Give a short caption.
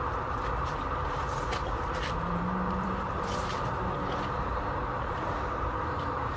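Compressed-air spray gun laying clear coating onto a headlight lens at about 57 psi.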